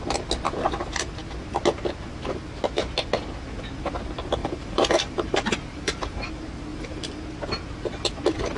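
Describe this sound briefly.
Irregular small clicks and clinks of loose metal screws and wheel parts being handled while assembling an RC crawler's beadlock wheel and tire.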